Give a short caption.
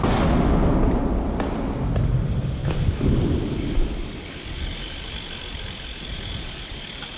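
BMX bike riding on a concrete skatepark floor.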